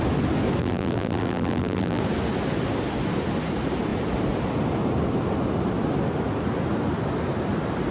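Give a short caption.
Ocean waves breaking and washing up a sandy beach.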